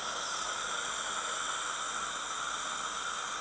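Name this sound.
dental handpiece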